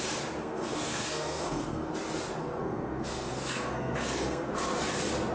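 Broom bristles swishing across a concrete floor in short repeated sweeping strokes, about one stroke a second.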